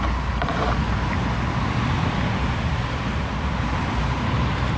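Wind rumbling on the microphone over a steady outdoor hiss, with two or three light clicks in the first second from a wooden stirring stick knocking against an aluminium foil pan.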